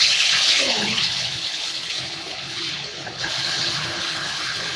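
Water poured into a hot frying pan with leftover frying oil, sizzling loudly at first, then settling to a quieter, steady sizzle.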